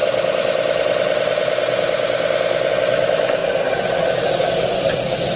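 Jet combination belt and disc sander running steadily with a block of wood held against its horizontal sanding belt, together with a shop dust collector running.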